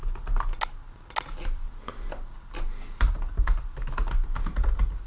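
Typing on a computer keyboard: scattered, irregular key clicks.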